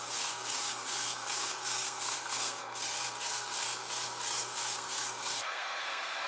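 Airbrush spraying clear coat: a loud hiss of air and paint that pulses about three times a second over a steady hum. The spraying stops about five and a half seconds in, leaving a quieter steady hiss of air.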